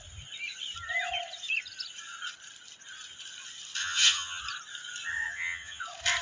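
Birds chirping and twittering over a steady high hiss, with two sharp snaps about four and six seconds in from a sickle cutting through dry crop stalks.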